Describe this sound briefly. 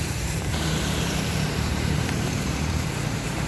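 Steady noise of a moving vehicle: engine and road rumble with no distinct events.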